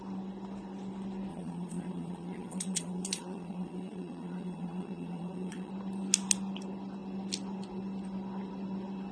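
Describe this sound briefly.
A steady low hum with a few short, sharp clicks scattered through it, coming in small clusters.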